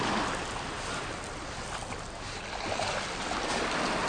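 Small waves washing onto the beach, an even rush of noise that eases off in the middle and builds again near the end.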